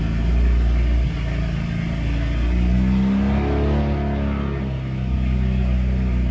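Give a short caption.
BMW 335is's N54 turbocharged inline-six being started.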